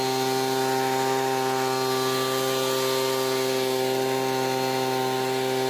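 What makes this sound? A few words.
leaf blower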